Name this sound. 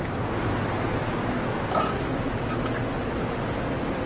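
street ambience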